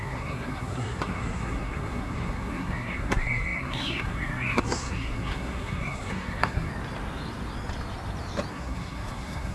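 Small birds chirping again and again from about three seconds in, over a steady low rumble of outdoor background noise, with a few faint clicks.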